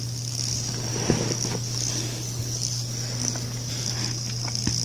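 Fidget spinner spinning on its centre bearing, held between thumb and finger: a steady high-pitched whir with a few faint ticks. The bearing is still a little rattly.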